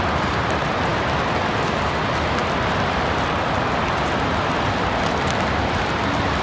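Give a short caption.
Steady hiss of rain mixed with traffic on wet city roads, an even wash of noise with no single event standing out.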